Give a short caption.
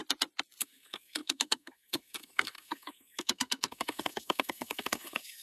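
Runs of rapid, sharp knocks from hand tools striking wood.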